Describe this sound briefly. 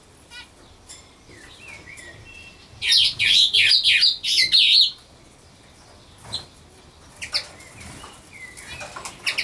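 Small birds chirping.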